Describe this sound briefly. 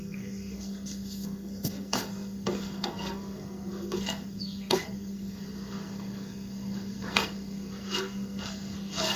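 Small cutting pliers snipping and handling the wire leads of an electrolytic capacitor.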